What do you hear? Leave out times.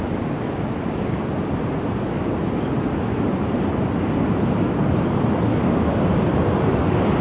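Steady rush of river water pouring from a flood-discharge tunnel outlet and running over rapids.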